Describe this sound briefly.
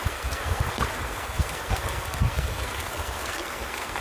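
River water lapping and gurgling against a rock at the waterline, with irregular soft low thumps.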